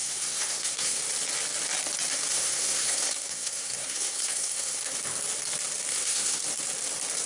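Rib-eye steak sizzling on a very hot cast-iron grate, a steady hiss with many small pops as the freshly turned side sears.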